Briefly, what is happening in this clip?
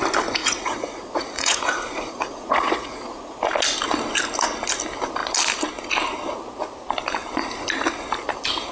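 Crunching and chewing of raw cucumber slices close to the microphone.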